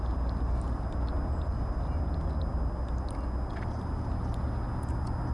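Steady outdoor background noise: a low rumble under an even hiss, with a few faint, short high ticks or chirps. A low hum joins about two-thirds of the way in.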